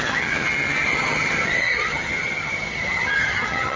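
Intamin tire-propelled launched roller coaster train running along the track, a steady rushing noise with a few drawn-out high whine-like tones over it.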